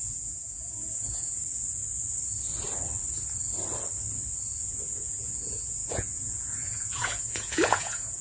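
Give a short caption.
Steady high-pitched drone of insects.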